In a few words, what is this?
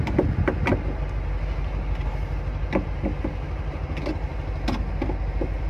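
hand tools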